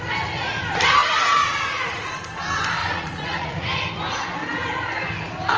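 A group of young women shouting and cheering over one another as a cheer stunt goes up, with a steady low hum underneath.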